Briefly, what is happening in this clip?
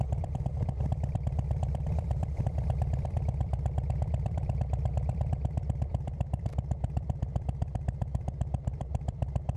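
2006 Harley-Davidson Road King Classic's Twin Cam 88 V-twin running at low speed through aftermarket Cycle Shack exhaust pipes, a steady pulsing exhaust note.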